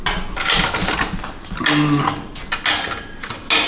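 Titanium tube pieces and a small bench vise being handled on a welding table: a series of about five sharp knocks and clatters.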